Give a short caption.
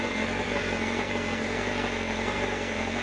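Honda CBR1000RR-R SP's inline-four engine idling steadily through an Akrapovic slip-on exhaust, at a constant pitch with no revs.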